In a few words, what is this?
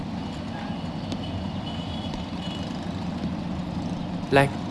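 background noise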